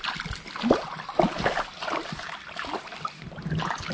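Irregular splashing and sloshing of shallow stream water from a hooked trout being played toward the bank.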